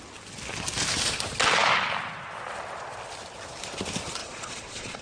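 A single shotgun shot about one and a half seconds in, fired at flushing bobwhite quail, its report trailing off over about a second. A rushing noise builds in the second before the shot.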